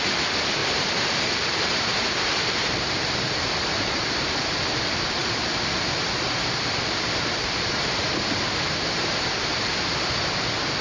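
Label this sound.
rushing water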